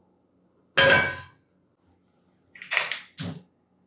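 A cast iron skillet set down on a gas range's grate: one loud clang about a second in that rings briefly, then a few quieter metal knocks about three seconds in.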